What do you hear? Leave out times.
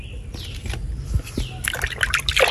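A hand sloshing and splashing in a plastic tub of yellow-coloured water.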